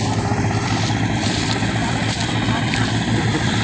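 Diesel tractor engine running steadily under load, hauling a loaded trailer.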